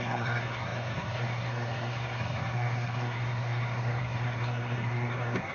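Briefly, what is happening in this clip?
Metal lathe running with a twist drill cutting into a 12L14 steel bar: a steady motor hum under the hiss of the cut.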